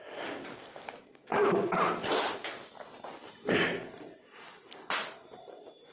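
A man coughing: a loud double cough about one and a half seconds in, another cough about three and a half seconds in, and a shorter, higher burst near the end.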